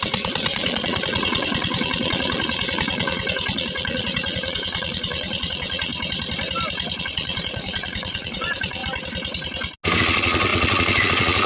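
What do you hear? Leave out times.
A 7 hp diesel pump-set engine catching and running steadily just after being started.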